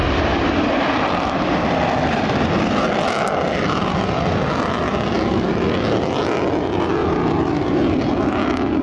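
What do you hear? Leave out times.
Twin AL-31FP turbofan engines of a Sukhoi Su-30MKM fighter: a loud, continuous jet roar as it lifts off and climbs away, with a slowly wavering, sweeping pitch as the aircraft moves across the sky.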